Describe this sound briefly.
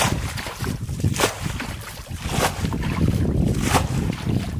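Muddy water sloshing and splashing as a plastic bucket is dipped and tipped out again and again, bailing a shallow pool.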